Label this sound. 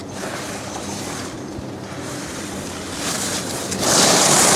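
skis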